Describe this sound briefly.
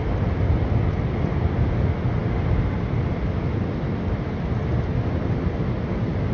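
Steady low rumble of city traffic.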